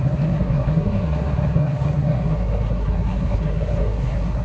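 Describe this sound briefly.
Bus engine and drivetrain heard from inside the passenger saloon while the bus is under way: a steady low drone with a thin steady whine above it.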